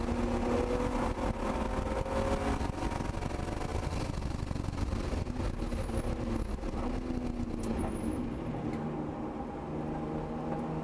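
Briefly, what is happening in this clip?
Turbocharged BMW M3's straight-six engine, heard from inside the cabin, working hard on track. The pitch climbs and drops with the gear changes.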